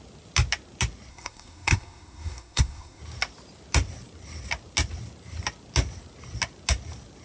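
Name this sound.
paint brayer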